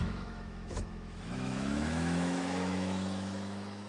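A motor-vehicle engine that revs up with a rising pitch about a second in, then runs steadily and slowly fades, after a couple of knocks near the start.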